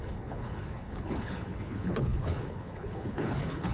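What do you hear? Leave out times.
Steady low rumble of a fishing boat at sea, its motor running, with wind on the microphone.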